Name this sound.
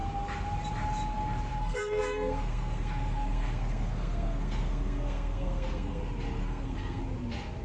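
siren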